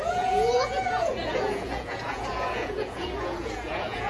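Indistinct chatter of people's voices in a large indoor hall, with one high-pitched voice standing out about half a second to one and a half seconds in. A steady low hum runs underneath.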